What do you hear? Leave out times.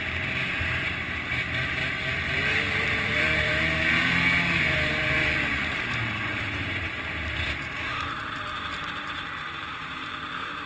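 Snowmobile engine running as the machine travels along a snowy trail.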